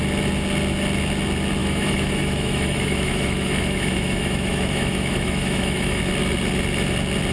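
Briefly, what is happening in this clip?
Small Sevtec light hovercraft underway on open water, its engine and ducted thrust fan running at a steady cruising pitch: a loud, even drone with a strong low hum that does not change.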